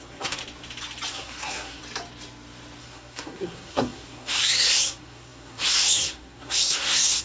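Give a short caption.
Wet sponge scrubbing across the mesh of a silkscreen to wash out leftover ink with water: a few soft water sounds first.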